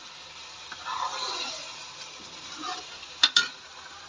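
Steel spoon stirring thick, fully roasted masala paste that sizzles in its oil in a kadhai, with a swish of the stir about a second in. Near the end the spoon strikes the pan twice in quick succession with sharp clinks.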